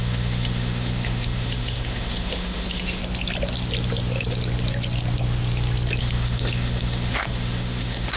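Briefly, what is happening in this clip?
Parchment scroll being written on and handled: faint pen scratching.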